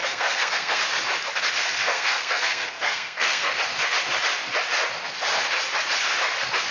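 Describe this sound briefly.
Rough scraping of a hard object across the surface of a vinyl plank in a scratch test.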